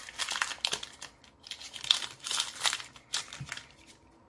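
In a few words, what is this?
foil wrapper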